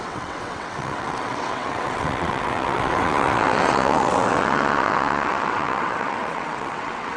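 Twin Rolls-Royce BR710 turbofans of a Bombardier Global Express business jet at taxi power as it rolls past: a steady jet rush that swells to its loudest about halfway through, then fades.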